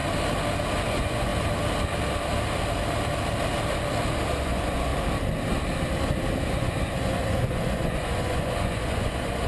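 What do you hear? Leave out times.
Honda NC700X's parallel-twin engine pulling away from a stop.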